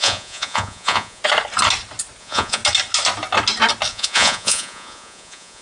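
Plastic housing parts of an HP Photosmart C3180 printer clicking and snapping as the upper part of the case is pried off its clips, a run of irregular clicks that stops about four and a half seconds in.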